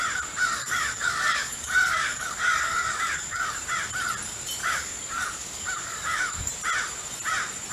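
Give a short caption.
Crows cawing over and over.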